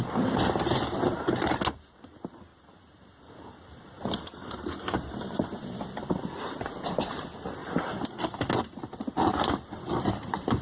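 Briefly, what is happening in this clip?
Plastic dash trim of a 1997 Toyota Camry being handled and worked loose around the cigarette lighter socket: irregular clicks, knocks and scraping.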